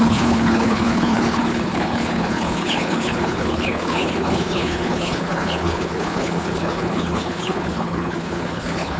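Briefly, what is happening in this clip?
Mercury 115 outboard motor on a small bowrider running in gear at low speed as the boat pulls away.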